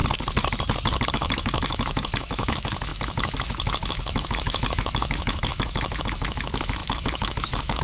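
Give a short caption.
Small motor running steadily, with a fast, even rattling clatter from the gearing as it turns the drum of a miniature DIY concrete mixer.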